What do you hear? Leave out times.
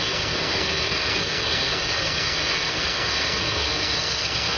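Freight train of tank cars rolling past close by: a steady, loud rumble and rattle of steel wheels on the rails, with thin high ringing tones over the top.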